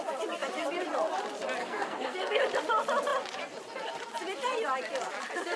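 Several people chattering and talking over one another at close range, with no other sound standing out.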